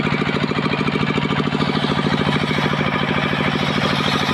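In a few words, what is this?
circular saw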